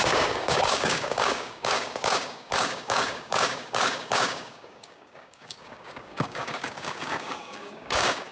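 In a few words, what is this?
handgun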